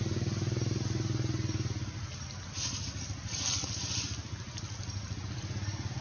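An engine running steadily with a low, pulsing hum. About three seconds in, dry leaves rustle and crackle for a second or so.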